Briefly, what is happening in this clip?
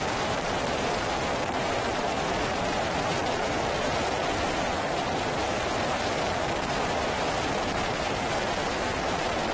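Honda Deauville NT650V motorcycle riding at speed, heard from an onboard camera: a steady, loud rush of wind and road noise over the microphone with the ride's drone underneath.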